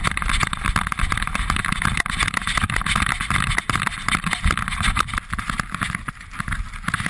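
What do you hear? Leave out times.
Continuous rubbing and scuffing noise from a GoPro strapped to a running dog's chest, as the fleece harness and the dog's flapping ears brush against the camera housing.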